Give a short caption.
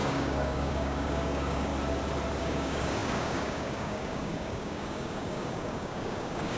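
Ocean surf breaking over rocks.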